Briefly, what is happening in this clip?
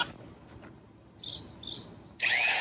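Dremel 4000 rotary tool with a ceramic grinding bit running at a steady high pitch while sharpening chainsaw chain teeth.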